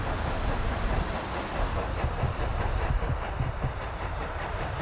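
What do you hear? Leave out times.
Three-cylinder express steam locomotive 18 201 working its train past, the exhaust and the wheels clattering over the rails making a loud, continuous rumble.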